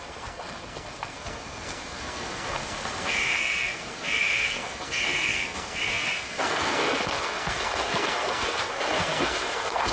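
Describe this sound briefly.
European bison wading through a shallow river, their hooves splashing in the water.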